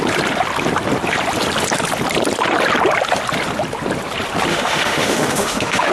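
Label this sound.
canoe paddle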